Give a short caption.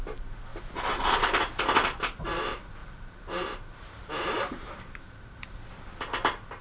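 Handling noise at a painting desk: paintbrushes picked up and moved with light clicks and knocks, and a sleeve rustling close to the microphone in irregular bursts.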